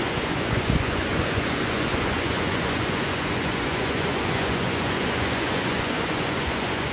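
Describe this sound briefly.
Steady rushing of the Jhelum River's water over shallow gravel riffles, an even hiss with no pitch, broken by a few soft low bumps.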